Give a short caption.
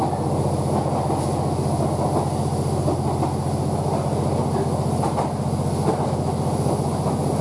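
Interior of a Class 769 bi-mode train coach running on diesel: the underfloor MAN D2876 six-cylinder diesel engine drones steadily beneath a rumble of wheels on the rails.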